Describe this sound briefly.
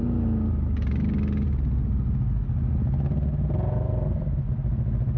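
ATV engine running and revving up and down as the quad is ridden.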